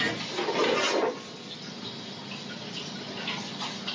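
Boiled noodles being tossed by hand in a stainless steel bowl to coat them with potato starch: a soft swishing and rustling, loudest in about the first second, over a steady background hiss.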